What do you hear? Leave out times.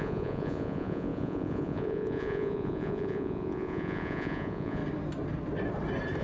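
Tram running along its track, heard from the driver's cab: steady rolling and motor noise.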